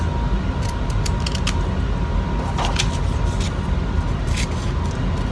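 Scissors cutting paper: about five separate, irregularly spaced snips, over a steady low hum.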